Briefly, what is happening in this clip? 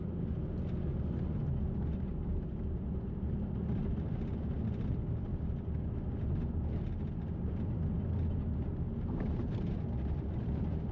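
City street traffic: a steady rumble of passing vehicles.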